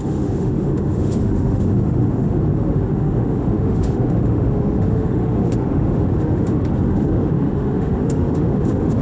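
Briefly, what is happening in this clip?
Steady road and engine noise heard inside a moving car's cabin.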